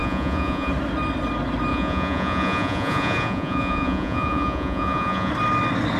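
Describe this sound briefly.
A heavy truck's reversing alarm beeping over and over at an even pace while the truck's engine runs.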